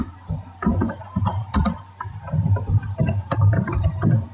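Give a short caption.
Typing on a computer keyboard: irregular key clicks with soft thuds, coming in quick runs broken by short pauses.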